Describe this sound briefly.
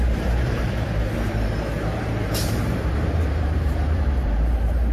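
Street traffic.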